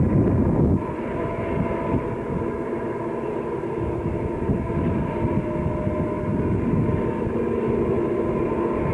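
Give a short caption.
Southern Pacific diesel freight train climbing the grade at a distance.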